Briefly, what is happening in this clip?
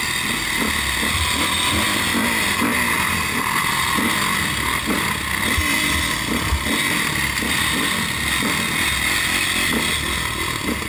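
Off-road vehicle engines running.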